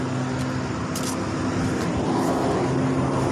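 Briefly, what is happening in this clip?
A truck passing close by at speed on the road: engine hum and rushing tyre and wind noise growing steadily louder as it comes by.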